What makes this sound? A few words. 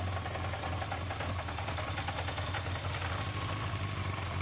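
motorcycle engine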